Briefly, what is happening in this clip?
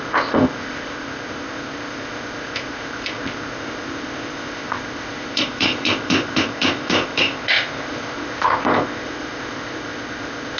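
Hammer tapping a brass punch to drive a pin out of an Ithaca Model 49S rifle receiver.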